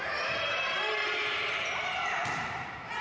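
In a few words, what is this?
volleyball game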